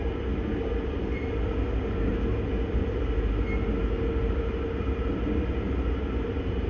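Seoul Subway Line 9 train running between stations, heard inside its rear trailer (non-motor) car. A steady low rumble of wheels on rail carries a steady hum above it.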